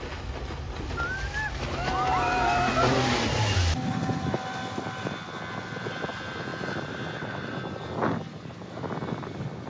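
Speedboat's outboard motor running at speed over the water, with rushing spray. A few high, bending calls or whoops sound between about one and a half and three and a half seconds in, the loudest part, and the sound changes abruptly about three and a half seconds in.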